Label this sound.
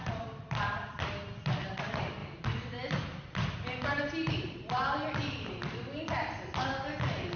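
footsteps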